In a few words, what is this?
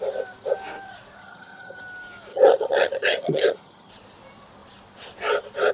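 animal panting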